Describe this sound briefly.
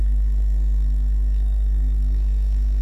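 Steady low electrical mains hum with a ladder of even overtones, unchanging throughout, and a few faint ticks.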